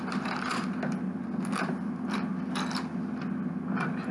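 Plastic LEGO pieces clicking and scraping against each other and a wooden tabletop as they are picked from a pile and fitted together: a handful of sharp separate clicks, the loudest about two-thirds of a second in.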